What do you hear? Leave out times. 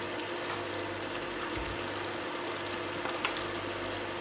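Beef and bell peppers simmering in a frying pan, a steady sizzle over a low steady hum, with a few faint clicks.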